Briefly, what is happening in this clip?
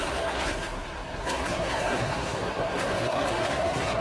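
Empty freight train's hopper and gondola wagons rolling past at close range, wheels clicking over rail joints in a steady rhythm, with an on-and-off high wheel squeal.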